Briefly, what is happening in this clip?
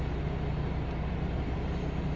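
HydraFacial machine's vacuum pump running with a steady low hum while its lymphatic handpiece draws suction on the skin.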